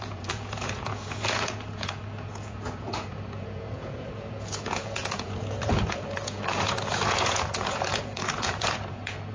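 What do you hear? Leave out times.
Plastic bag of chicken karaage crinkling and rustling as it is opened and handled, with many irregular clicks and crackles, over a steady low hum.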